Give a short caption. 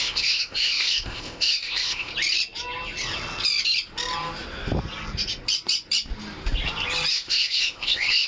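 Many caged small parrots — cockatiels, conures and budgerigars — calling at once: a continuous, loud din of overlapping squawks and chirps.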